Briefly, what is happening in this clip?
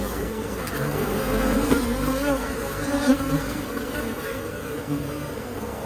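Many honeybees buzzing close by around a frame lifted from the hive.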